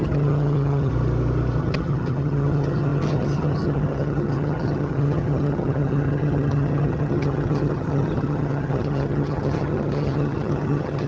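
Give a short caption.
Engine of a slow-moving road vehicle running steadily as it travels along.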